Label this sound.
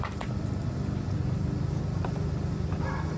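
dog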